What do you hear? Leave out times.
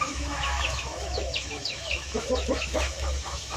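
Chickens clucking, with many short high falling chirps throughout.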